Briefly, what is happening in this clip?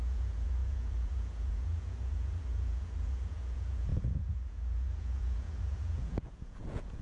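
Steady, loud low rumble of water and aeration in a large aquarium.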